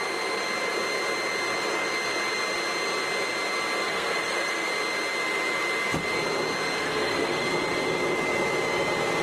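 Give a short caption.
Homemade turbocharger gas turbine running on canola oil, being started with a leaf blower held to its compressor inlet.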